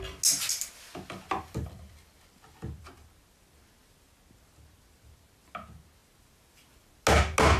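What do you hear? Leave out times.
About seven sharp knocks in small groups with pauses between them, as the plastic glazing shims under a wooden mount are trimmed off flush.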